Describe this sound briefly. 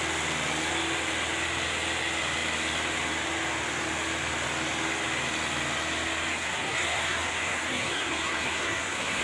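Belarus 510 tractor's four-cylinder diesel engine running steadily at close range, hitched to a heavily loaded sugarcane trolley.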